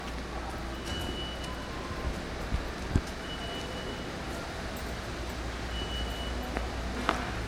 Sound effects > Human sounds and actions
20250326 MercatSantAndreu4 Humans Commerce Traffic Complex
Commerce, Complex, Humans, Traffic